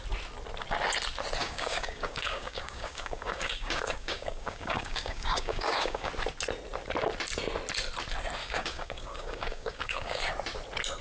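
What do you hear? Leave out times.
Close-miked eating sounds: wet chewing and lip smacks of fufu with okra soup and mackerel eaten by hand, with scattered sharp clicks and soft squelches of fingers in the soup.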